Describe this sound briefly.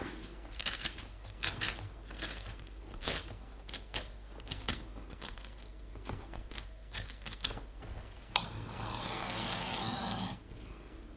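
Paper sheets and tissue being handled.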